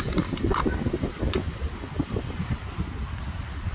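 Wind buffeting the microphone, an uneven low rumble, with two brief clicks about a second apart near the start.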